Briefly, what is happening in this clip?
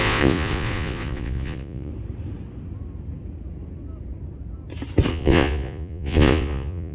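Aerial firework shells bursting overhead: about a dozen sharp booms, each with a short echoing tail.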